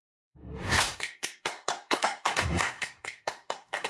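A short rising swell of noise, then a quick run of sharp hand claps, about five a second.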